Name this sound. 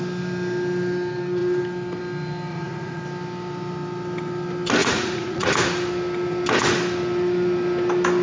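nail gun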